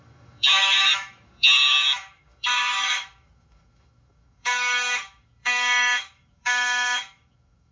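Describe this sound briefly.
Simplex fire alarm horns sounding together in the temporal-three evacuation pattern.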